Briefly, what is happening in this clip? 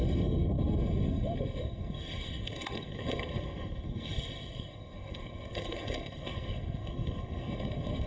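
Wind rushing on the microphone of a moving bicycle ride.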